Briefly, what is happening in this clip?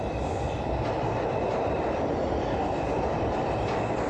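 New York City subway trains running through a station: a steady loud rumble of cars moving along the track.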